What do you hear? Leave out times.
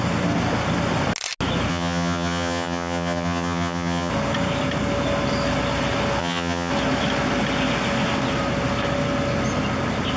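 Steady drone of a large LPG tanker's engines and onboard machinery as it moves past.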